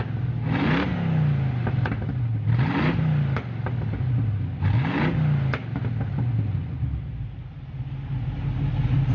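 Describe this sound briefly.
Buick Roadmaster wagon's V8 idling, with a series of quick throttle blips, each revving up and falling back to idle, heard through an exhaust fitted with electric exhaust cutouts.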